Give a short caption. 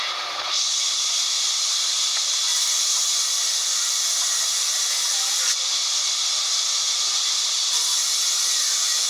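Sawmill band saw running and cutting lengthwise through a thick timber slab: a loud, steady, even hiss.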